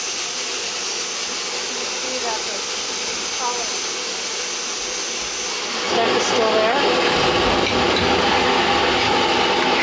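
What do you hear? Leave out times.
Nexturn SA-32 CNC Swiss-type lathe running through a program cycle.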